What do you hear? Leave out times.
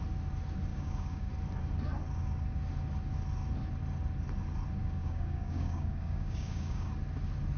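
Domestic cat purring steadily while being stroked.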